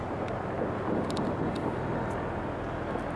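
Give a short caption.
Steady low rumbling outdoor city noise.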